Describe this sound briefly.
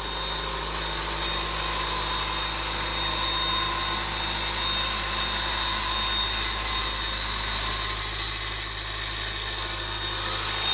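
John Deere four-cylinder diesel of an Ingersoll Rand 185 portable air compressor running steadily at idle.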